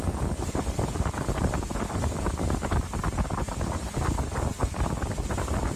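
Wind buffeting the microphone on a moving pontoon boat: a loud, gusty rush of noise that cuts off suddenly at the end.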